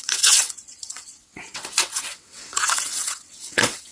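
Thin paper being crinkled and torn by hand: gold-coated baking paper and collage scraps, in short rustling bursts with pauses. A single sharp click comes near the end.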